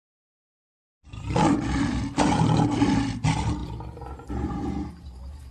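Lion roaring: a few loud, deep roars starting suddenly about half a second in, then fading away toward the end.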